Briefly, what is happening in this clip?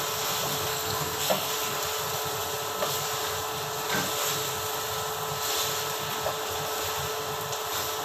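Steady mechanical hum and whir with a constant tone, like a running motor or fan, with a few faint small clicks of a knife against garlic cloves.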